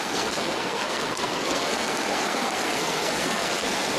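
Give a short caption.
Mountain river rushing, a steady dense water noise.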